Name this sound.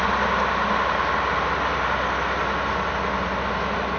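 tractor engine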